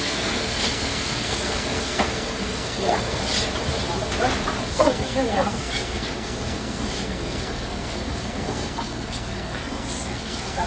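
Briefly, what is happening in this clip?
Hot oil in a large steel stockpot sizzling after ingredients are poured in, stirred with a spoon that scrapes and clicks against the pot now and then; the sizzle eases slightly as it goes on.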